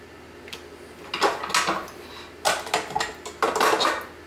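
Stainless steel bowl and flat beater of a KitchenAid Professional HD stand mixer being handled as the beater is taken off: a string of metal clinks and knocks, starting about half a second in.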